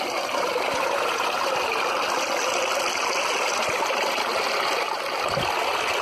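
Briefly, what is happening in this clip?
A small muddy stream, newly formed by rain, running and trickling over rocks in a little cascade: a steady sound of flowing water.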